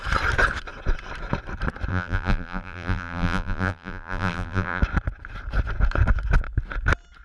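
Close handling noise on an action camera: rapid, irregular knocks, bumps and scrapes as the camera is moved and set on its mount, stopping about seven seconds in.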